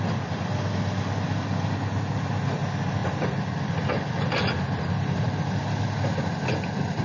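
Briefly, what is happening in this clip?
Heavy diesel earthmoving machinery running steadily: a crawler bulldozer working soil and an excavator. There are several sharp clanks.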